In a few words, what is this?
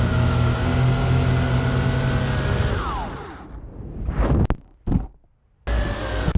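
drone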